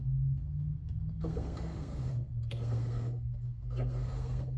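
Electric power-window motor and regulator in a 2003 Chevrolet Silverado's driver door running under direct power, giving a steady low hum, with rougher mechanical noise coming and going in three stretches from about one and a half seconds in. The regulator is the one being replaced for making a noise, traced to its cable fraying and popping.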